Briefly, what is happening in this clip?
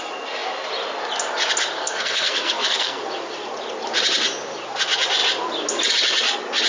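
Great tits calling at a feeder: a few quick, thin high notes.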